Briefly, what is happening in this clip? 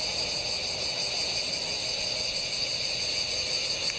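Cicadas chirring steadily with a fine, even pulse.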